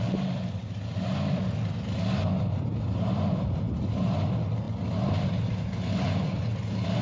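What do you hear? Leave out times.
The Raminator monster truck's big supercharged Hemi V8 idling with a pulsing, uneven lope.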